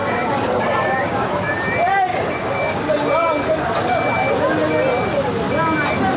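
A vehicle's warning beeper sounding a short high beep over and over, about every half second, over a din of several men's voices and running engines while the crane holds the idol on the truck.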